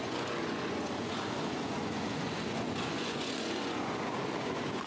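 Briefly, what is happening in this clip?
Several classic racing motorcycle engines running at once on the pre-grid, a steady dense engine din.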